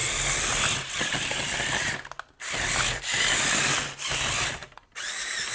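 Small electric motors and plastic gearing of a Qihui 9801 remote-control building-block tank whirring in repeated bursts of one to two seconds, stopping and starting as it is driven and its turret is turned. Its battery pack is somewhat run down.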